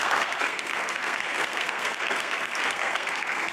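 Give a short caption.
A small crowd of people clapping their hands in applause.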